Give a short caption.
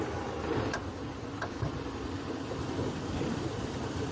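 Engine of an open safari game-drive vehicle running as it drives along a bumpy dirt track.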